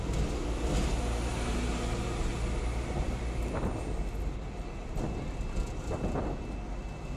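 Hong Kong electric double-decker tram running along its tracks, heard from on board: a steady low rumble of wheels and running gear with a thin, steady high whine over it.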